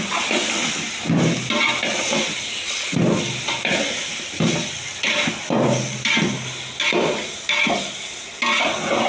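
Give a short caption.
Chicken pieces and masala sizzling in a large metal pot while a metal spoon stirs them, scraping and knocking against the pot's sides.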